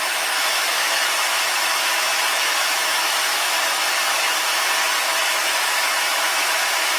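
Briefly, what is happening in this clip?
Vacuum cleaner running with a steady, even rushing hiss.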